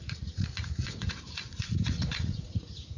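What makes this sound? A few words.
aerosol spray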